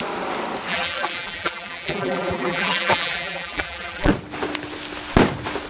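Trueno Special No. 6 firecrackers, 1.5 g each, going off one after another: a few small sharp cracks at first, then two loud bangs about a second apart around the middle and a smaller bang near the end.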